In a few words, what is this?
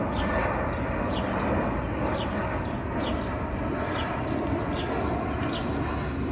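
airplane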